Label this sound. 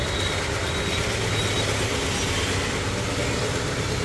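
traffic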